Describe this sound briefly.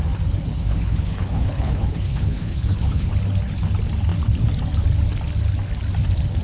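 Water pouring and trickling from ornamental fountains into shallow pools, a steady splashing wash over a low, fluttering rumble.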